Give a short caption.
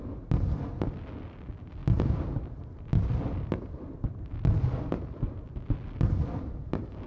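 Aerial firework shells bursting one after another.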